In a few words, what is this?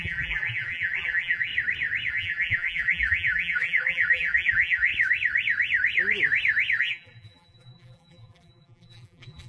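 car alarm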